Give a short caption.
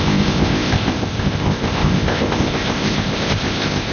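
SR Merchant Navy class three-cylinder steam locomotive 35028 Clan Line working a train, heard close up from the leading window: loud continuous exhaust and running noise with a steady low hum.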